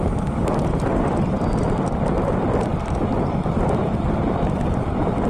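Wind buffeting the microphone of a camera on a moving mountain bike: a steady, loud, low rushing noise.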